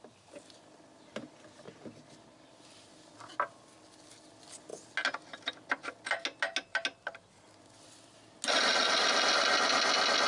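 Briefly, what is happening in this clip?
A few sharp clicks and a quick run of clicks.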